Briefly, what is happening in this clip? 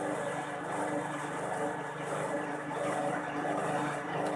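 Metal lathe running steadily, its tool bit turning down the head of a stainless steel bolt held in the chuck.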